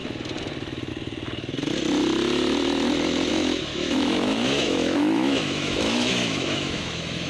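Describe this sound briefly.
Motocross dirt bike engine heard on board, its revs climbing and dropping back again and again as the rider accelerates and backs off, over a steady rushing noise.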